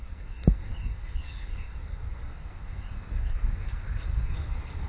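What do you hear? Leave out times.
Wind rumbling on the microphone, with a small bird calling in two runs of short, quick repeated chirps. Three sharp clicks stand out.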